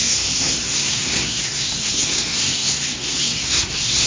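Latex-gloved hands rubbing against each other close to a microphone: a soft, steady rustling.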